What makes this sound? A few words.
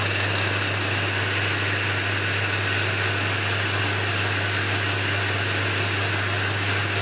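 lathe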